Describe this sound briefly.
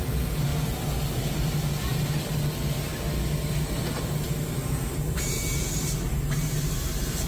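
Automatic fabric cutting machine running, with a steady low hum from its vacuum table holding the fabric stack down.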